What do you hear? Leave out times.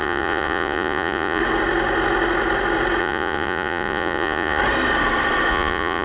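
Suzuki GSX-R600 K7's inline-four engine idling steadily.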